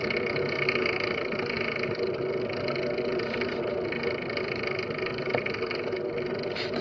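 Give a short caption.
Steady rolling noise from a fixed-gear track bike riding on a velodrome's concrete apron, mixed with wind rushing over the microphone.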